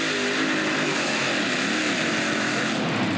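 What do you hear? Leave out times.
Supercharged engine of a modified pulling tractor running loud.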